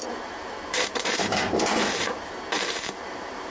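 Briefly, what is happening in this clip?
Steel angle-iron frame and a steel try square clinking and scraping as they are shifted and squared up on a concrete floor, with scattered sharp taps.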